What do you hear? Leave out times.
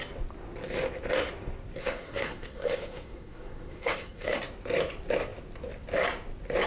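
Kitchen knife finely slicing red amaranth leaves on a steel plate.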